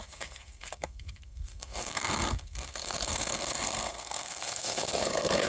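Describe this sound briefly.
Hand-held staple gun snapping staples through foil-faced foam insulation into a wooden wall: many sharp clacks at irregular intervals.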